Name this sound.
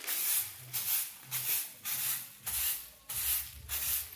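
broom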